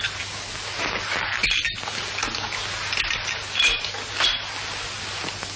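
A handful of sharp clinks and taps, with a short ring on some of them, as small hard objects are handled on a table. Under them run a steady hiss and a low hum.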